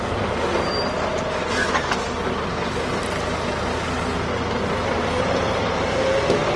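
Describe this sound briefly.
Heavy tipper truck towing a drawbar trailer, rolling slowly past on crushed-stone gravel: diesel engine running steadily with tyre and gravel noise.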